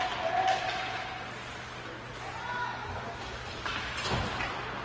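Ice hockey game sounds: shouting voices with sharp clacks of sticks and puck, and a heavy thud a little past four seconds in.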